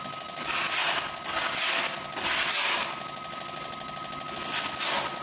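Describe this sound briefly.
Fuel injectors on an injector cleaning and testing bench clicking in a rapid, even rhythm as they are pulsed, over a steady whine, with several short bursts of hissing.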